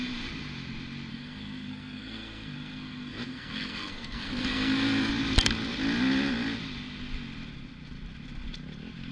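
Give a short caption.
Motocross bike engine revving up and falling back again and again as it is ridden hard around a dirt track, with a few sharp knocks along the way.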